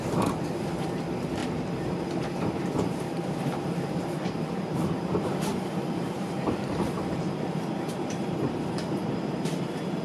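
A TTC Flexity Outlook low-floor streetcar running along its track, heard from inside the car: a steady rumble of wheels on rail and running gear, with scattered clicks and knocks.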